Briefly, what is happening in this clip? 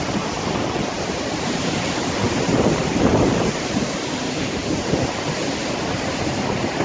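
Strong gusting wind of a bomb cyclone, rising and falling in surges, with wind buffeting the phone's microphone in a few sharp blasts.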